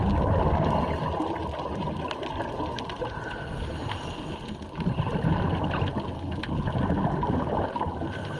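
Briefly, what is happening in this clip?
Scuba diver's regulator breathing heard underwater.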